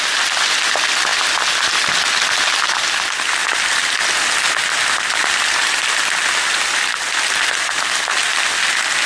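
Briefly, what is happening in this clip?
Steady rain falling in woodland: an even hiss dotted with many sharp taps of drops, with a couple of dull thumps along the way.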